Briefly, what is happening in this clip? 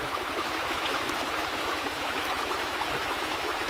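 Shallow rocky stream running steadily over stones.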